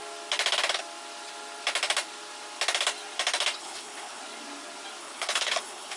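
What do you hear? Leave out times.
Clamps and wooden boards being handled on a workbench: scattered knocks and clicks.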